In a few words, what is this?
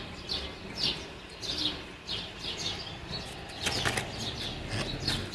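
bird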